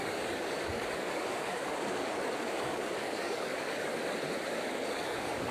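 Steady rush of the Erang River's flowing water.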